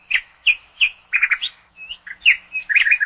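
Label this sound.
parakeet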